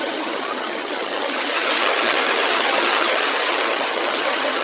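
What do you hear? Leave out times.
Small waves breaking and washing up a sandy beach.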